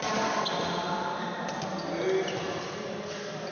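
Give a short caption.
Badminton doubles play in a large echoing hall: repeated sharp cracks of rackets striking the shuttlecock, shoes squeaking on the court floor, and players and onlookers calling out.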